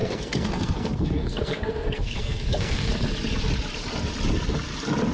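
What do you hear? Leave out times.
Water running and sloshing in a bass boat's livewell while fish are handled and culled.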